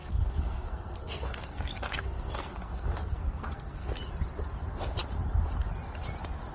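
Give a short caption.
Wind rumbling on the microphone, with scattered knocks and rustles of handling and movement on the bank, and a faint slosh of water.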